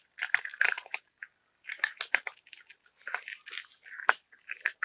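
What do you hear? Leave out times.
Cats eating from plastic bowls close to the microphone.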